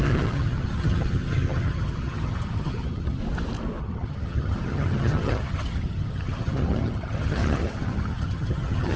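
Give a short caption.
Small waves washing and lapping in shallow sea water.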